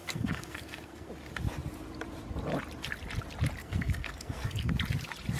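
Two small dogs pawing and nosing in a shallow muddy puddle: irregular small splashes and sloshes with rustling grass.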